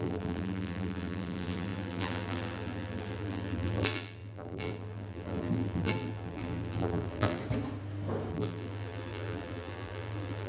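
Dishes and cutlery clinking and knocking as they are handled at a kitchen sink, with several sharp clatters, the loudest about four seconds in, over a steady low hum.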